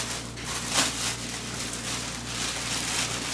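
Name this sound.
plastic wrap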